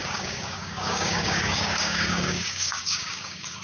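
Dry leaf litter rustling and crackling under a baby monkey moving about, over a low steady hum that stops about two and a half seconds in.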